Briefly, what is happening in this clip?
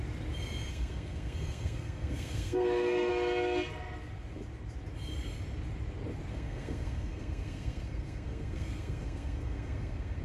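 Freight train's container wagons rolling past with a steady low rumble.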